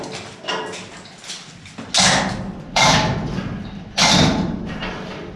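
A 5-ton chain hoist hauled on by hand, straining against a stuck blast valve: a few faint clicks, then three loud clanking hits roughly a second apart in the second half, each ringing briefly.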